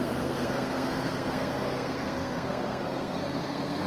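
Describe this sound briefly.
Komatsu GD755 motor grader's diesel engine running under load while clearing snow, its pitch rising and falling as it works.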